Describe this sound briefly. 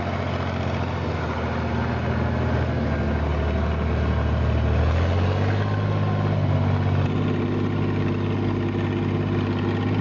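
SAME Laser 110 tractor's diesel engine running steadily under working load, its note changing abruptly a few times.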